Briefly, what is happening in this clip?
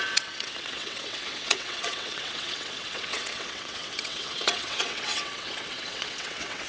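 Spare ribs frying in hot garlic oil over medium heat.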